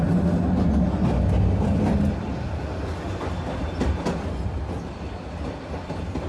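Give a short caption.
762 mm narrow-gauge electric train running, heard from inside the car.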